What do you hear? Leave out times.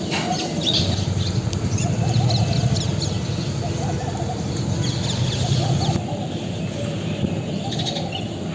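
Small birds chirping and twittering over steady outdoor background noise, with a faint low hum that comes and goes.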